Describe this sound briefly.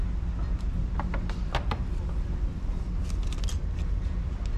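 Steady low rumble of a ferry under way, with a few sharp clicks and knocks on top.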